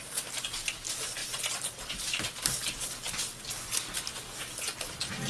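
Saint Bernard–Newfoundland cross puppies suckling from their mother, a rapid, irregular run of wet clicking and smacking, with a brief low puppy grunt near the end.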